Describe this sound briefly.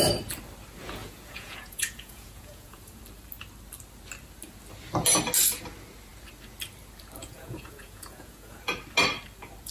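A metal fork and spoon clinking and scraping against a glass salad bowl as salad is tossed: about five sharp clinks spread out, with quiet between.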